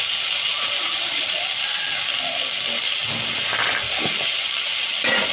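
Potato wedges sizzling steadily in a little oil in a steel kadai, with one sharp click about four and a half seconds in.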